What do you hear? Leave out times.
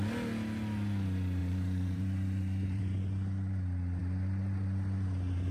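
Snowmobile engine running under way, heard from on the sled.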